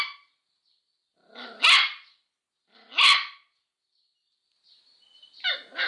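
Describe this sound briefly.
Miniature pinscher puppy barking.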